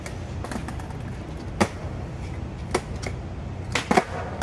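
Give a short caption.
Skateboard clacking on wet pavement as a skater practises tricks: several sharp clacks of tail pops and landings, some in quick pairs, over a low steady rumble.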